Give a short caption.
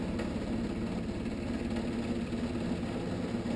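Vertical milling machine running steadily with a large circular cutter on a steel block.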